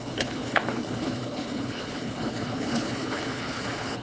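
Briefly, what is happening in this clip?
Electric potter's wheel running with a steady motor hum while a loop trimming tool scrapes clay from the foot of an upside-down bowl held in a pad grip, with scattered sharp clicks and scrapes.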